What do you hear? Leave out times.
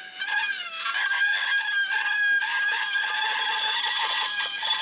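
Cordless power tool motor whining continuously.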